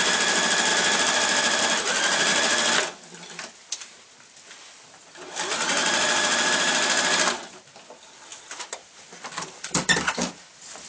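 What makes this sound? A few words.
sewing machine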